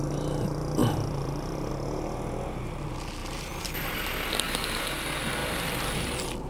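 Bosch electric hand drill running with a step drill bit, boring a size-8 hole through the steel tailgate panel. A steady motor hum, with a short click about half a second in and a high hiss of the bit cutting metal from about three and a half seconds in until shortly before the end.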